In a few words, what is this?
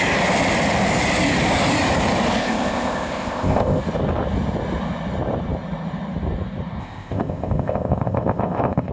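train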